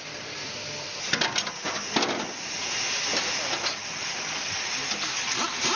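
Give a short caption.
Steady hum of a large helicopter assembly hall.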